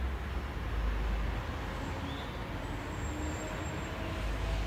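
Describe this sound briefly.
Breadcrumb-coated bread bars frying in hot oil in a pan: a steady sizzle.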